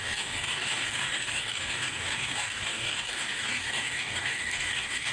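Old metal lathe running steadily at speed with a freshly cut steel gear spinning on an arbor: a loud, even whir and hiss with a constant high whine.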